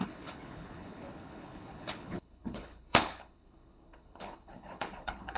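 Small clicks and taps of watchmaking tools and parts being handled at a bench: a few light clicks near the start, one sharp louder click about a third of the way in, and a quick run of small clicks near the end.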